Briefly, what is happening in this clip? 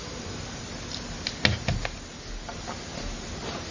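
Steady hiss with a few sharp handling clicks and knocks from a mobile phone held and moved against glass.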